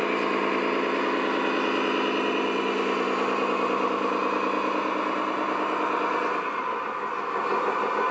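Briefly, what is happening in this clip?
Simulated V8 engine sound from the sound module of a Tamiya Scania R620 RC truck.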